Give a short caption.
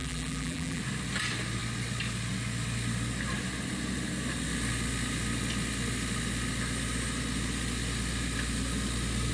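SANY compact excavator's diesel engine running steadily.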